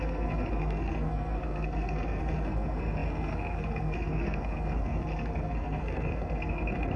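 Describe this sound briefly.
Diesel locomotive of an Alaska Railroad train running at speed: a steady engine drone and low track rumble.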